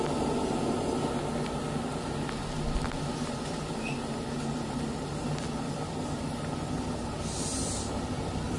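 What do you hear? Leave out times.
Electric kettle with water at a full rolling boil: steady rumbling and hissing.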